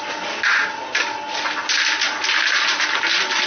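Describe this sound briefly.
Irregular clattering and scraping of work sounds over a steady hum.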